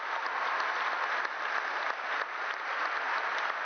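Large church congregation applauding: dense, steady clapping.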